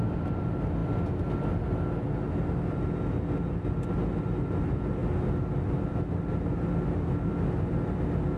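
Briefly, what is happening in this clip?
Jet airliner cabin noise in cruise: the steady rush of engines and airflow heard from a window seat, with a low steady hum and a thin steady whine above it.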